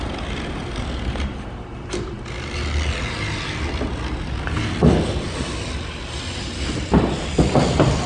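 Perforated vinyl window film being trimmed along the glass edge with a hobby knife and the excess strip lifted away: quiet scraping, with a few short crackles of the film about halfway through and a cluster near the end, over a steady low hum.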